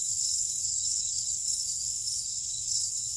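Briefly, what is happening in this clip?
A chorus of crickets at night: a dense, steady, high-pitched trill with a fainter, higher chirp pulsing regularly above it, over a low steady rumble.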